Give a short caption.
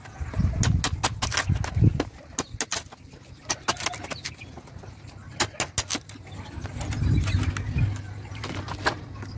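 Hatchet chopping and splitting bamboo poles.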